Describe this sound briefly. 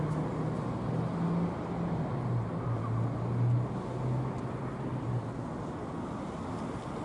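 Bus engines running at a bus station amid steady traffic noise.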